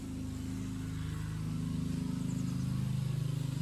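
An engine running steadily, a low pulsing drone whose pitch shifts slightly.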